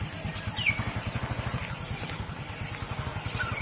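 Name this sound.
motorcycle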